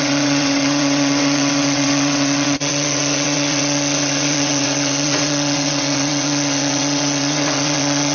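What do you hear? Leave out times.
Standing LMS Black 5 4-6-0 steam locomotive hissing steadily, with a continuous low drone underneath that holds throughout.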